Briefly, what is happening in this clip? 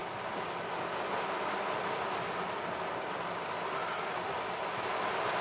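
Heavy rain falling on a moving car and its tyres running on a flooded road, heard from inside the cabin as a steady rushing hiss.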